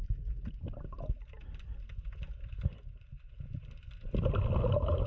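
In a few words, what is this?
bubbles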